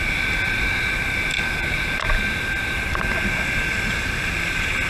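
Underwater recording: a steady faint hiss with several constant high whining tones, broken by a few sharp clicks, the loudest about two seconds in and a quick pair about a second later.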